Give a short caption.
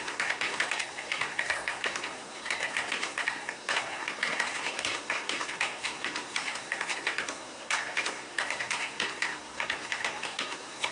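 Typing on an Epomaker TH96 mechanical keyboard: rapid, continuous keystroke clacks.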